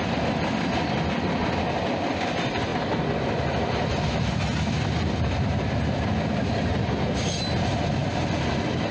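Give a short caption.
Freight cars rolling past on the rails: a steady rumble and rattle, with quick groups of clacks as each car's wheel sets cross the rail joints.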